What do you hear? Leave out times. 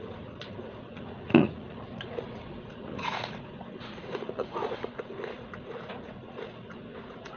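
Close-up crunching and chewing of crispy batter-fried kangkong (water spinach) leaves, irregular crisp bites with a few louder crunches spread through.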